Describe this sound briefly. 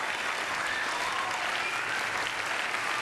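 Concert audience applauding steadily.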